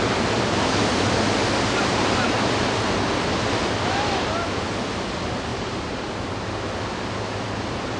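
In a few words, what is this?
ambient noise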